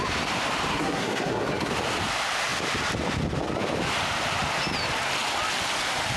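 Small lake waves washing onto a sand beach, with wind buffeting the microphone in uneven gusts.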